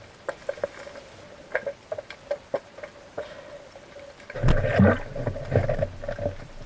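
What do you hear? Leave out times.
Muffled underwater sound through a waterproof camera housing: scattered faint knocks and water movement over a faint steady hum.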